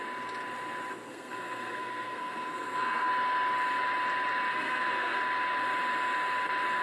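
Uniden Bearcat 980SSB CB radio's speaker receiving a weak AM signal: a steady 1 kHz test tone under loud hiss, as the signal generator is turned down toward the 12 dB SINAD sensitivity point. The tone drops out for a moment about a second in, and the hiss gets louder a couple of seconds later.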